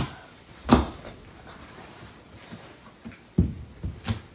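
Packing tape on a cardboard box being cut through: a handful of short, sharp scratches and clicks at irregular intervals, the loudest about half a second in.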